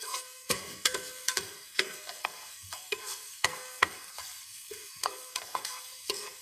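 Minced garlic sizzling in hot oil in a stainless-steel pressure-cooker pot while a spatula scrapes and knocks against the pot bottom in irregular strokes, two or three a second. The garlic is being fried until fragrant.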